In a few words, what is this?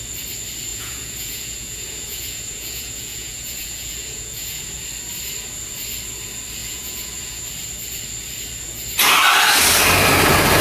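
truck engine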